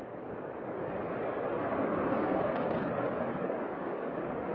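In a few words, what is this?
aircraft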